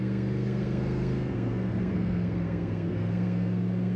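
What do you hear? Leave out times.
A race car's engine heard from inside its cockpit, running loud and steady.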